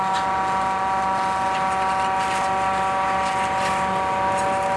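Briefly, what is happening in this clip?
John Deere 7350 self-propelled forage harvester running under load as it chops standing corn for silage, a steady mechanical drone with a constant hum.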